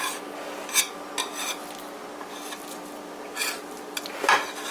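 Knife blade scraping around the inside wall of a metal fluted tube pan, loosening a cooled chocolate flan cake: a series of short, scattered metallic scrapes, with one sharper clack about four and a half seconds in.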